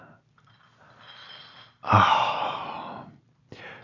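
A person's long sigh starting about two seconds in, voiced at the start and trailing off into breath, after a softer breath out at the beginning.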